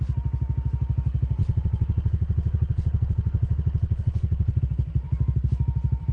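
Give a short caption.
Honda Vario 125 scooter's single-cylinder four-stroke engine idling through an SKR aftermarket 'standar racing' muffler on a 28 mm header. It gives an even, fast, deep putter at steady revs.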